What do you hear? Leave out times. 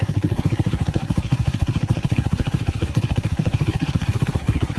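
Yamaha YFZ450 sport quad's single-cylinder four-stroke engine idling steadily.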